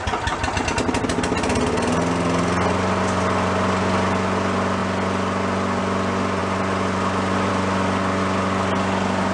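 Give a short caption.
Small four-stroke push lawn mower engine pull-started.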